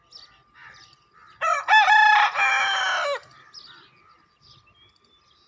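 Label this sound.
rooster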